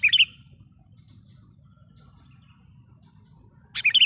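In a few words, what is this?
bulbul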